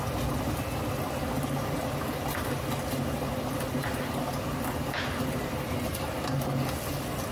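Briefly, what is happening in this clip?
Kitchen cooking noise: a steady watery hiss.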